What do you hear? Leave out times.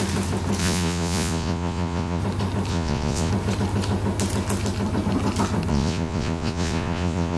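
A Maltese puppy scrabbling and rustling on a fleece dog bed while wrestling a plush toy: soft scattered pawing and rubbing noises.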